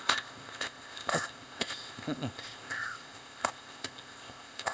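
Utensils clicking and scraping against enamel pots while noodles are slurped, with sharp clicks scattered through and a short vocal grunt a little after two seconds in.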